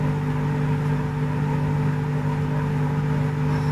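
Steady low hum of a running motor, holding several fixed tones without change.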